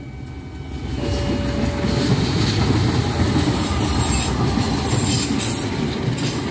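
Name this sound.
train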